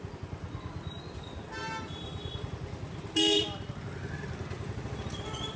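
Vehicle engine running with a steady low rumble in slow street traffic. A short, loud horn toot sounds about three seconds in, and a fainter, briefer horn beep about one and a half seconds in.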